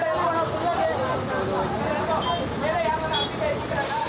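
Several people talking over one another, with a vehicle engine running steadily underneath.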